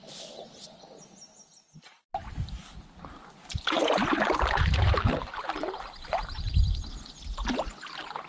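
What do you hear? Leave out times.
Water splashing and trickling beside a canoe, with scattered knocks against the hull.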